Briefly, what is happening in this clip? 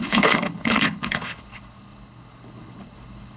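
Light plastic clicks as a hollow plastic container is handled.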